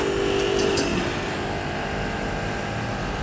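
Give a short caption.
Steady mechanical hum of rooftop air-conditioning outdoor units.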